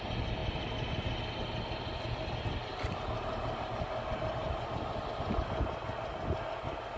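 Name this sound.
dump truck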